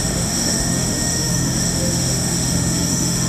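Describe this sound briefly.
Night insects, crickets, trilling steadily.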